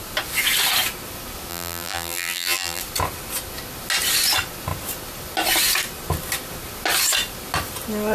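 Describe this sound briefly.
Excess chocolate being cleared from a chocolate mould: short scraping strokes of a scraper across the mould.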